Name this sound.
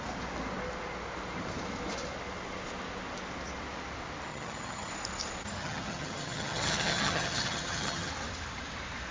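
traffic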